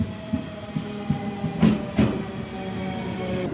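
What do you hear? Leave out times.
Train running, heard from inside the carriage: a steady rumble with a whine slowly falling in pitch and irregular clacks of the wheels over rail joints.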